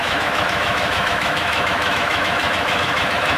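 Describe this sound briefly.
VW bus air-cooled flat-four engine idling steadily.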